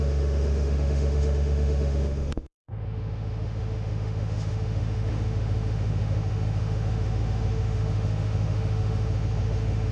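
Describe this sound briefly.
2005 Ford Mustang GT's 4.6-litre V8 running through Legato axle-back mufflers with stock headers and catted mid-pipe: it idles.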